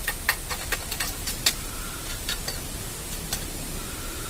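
A metal utensil clicking and scraping against a mess-kit pot while stirring cooked buckwheat: a quick run of light clicks over the first two seconds or so, then a few scattered ones.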